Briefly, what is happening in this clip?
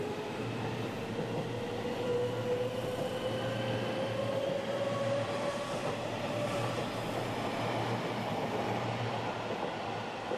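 Electric commuter train accelerating.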